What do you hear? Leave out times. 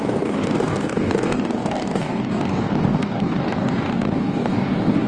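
Fireworks crackling in a dense, continuous volley of pops.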